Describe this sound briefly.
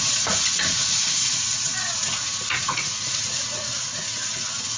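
Garlic and onion sizzling in hot oil in a wok, with a wooden spatula scraping and tapping against the pan as they are stirred.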